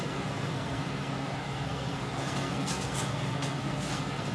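Steady low hum and room noise in a quiet club room, with a few faint ticks.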